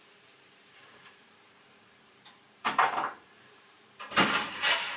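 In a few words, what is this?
clatter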